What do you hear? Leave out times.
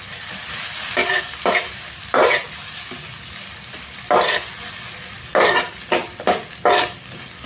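Shallots, ginger, pandan leaves and whole spices sizzling in hot oil in a wok, with a metal spatula scraping and clanking against the pan as they are stirred.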